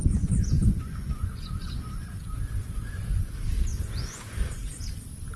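Wild birds calling: a few short rising whistles and a run of quick, repeated notes in the middle, over a steady low rumbling noise.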